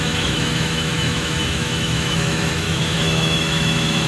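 Tattoo machine running with a steady hum as its needle fills in lettering on practice artificial skin.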